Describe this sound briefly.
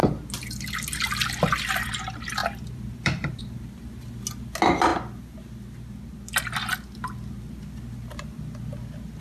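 Skim milk poured from a measuring cup into a saucepan.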